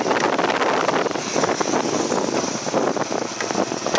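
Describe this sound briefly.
Loud wind noise buffeting the microphone as it moves along, with frequent small knocks and rattles throughout.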